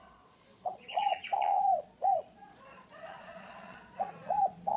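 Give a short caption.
Spotted dove (derkuku) cooing.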